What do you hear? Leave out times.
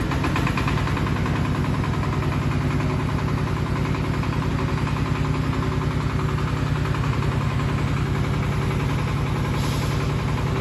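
Small trailer-mounted water-well drilling rig's engine running steadily, powering the rig's hydraulics while the drill mast is raised from the control levers.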